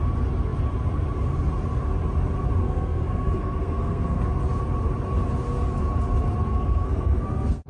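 Electric commuter train running, heard from inside the carriage: a steady rumble with a high motor whine over it. The sound drops out for an instant about seven and a half seconds in.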